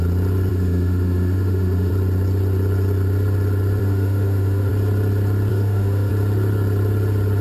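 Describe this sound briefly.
Cat 627 scraper's diesel engine running loud and steady as the machine drives.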